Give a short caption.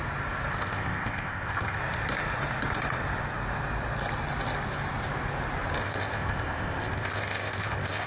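Overturned SUV being rolled off its roof onto its side.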